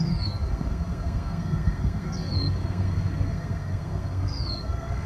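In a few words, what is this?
bird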